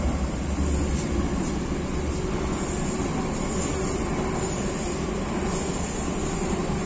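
Steady running noise inside an MTR Tung Chung line K-Train (Hyundai Rotem electric multiple unit) under way: a low rumble of wheels on rail with a faint steady tone over it.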